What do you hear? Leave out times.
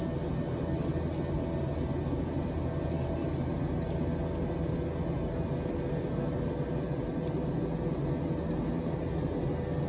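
Jet airliner cabin noise during the climb after takeoff: the engines and rushing air make a steady low rumble with a faint steady hum above it.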